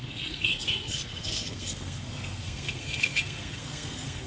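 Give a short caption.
Busy street-market din: a steady low rumble of traffic and voices, with several brief high-pitched sounds scattered over it.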